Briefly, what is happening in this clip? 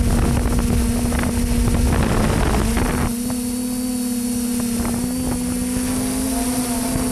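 Xugong multirotor's electric motors and propellers humming steadily, heard from its onboard camera, with the pitch shifting a little as the motors change speed.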